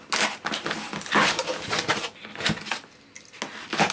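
Cardboard mailer box being opened: a small blade slitting the packing tape, then the cardboard flaps pushed and folded open, in irregular scrapes and crinkles with a few sharp clicks. The loudest scrape comes about one and a half seconds in.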